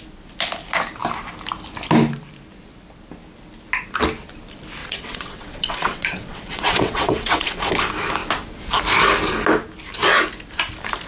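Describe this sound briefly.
Large chef's knife slicing raw pork neck on a wooden cutting board.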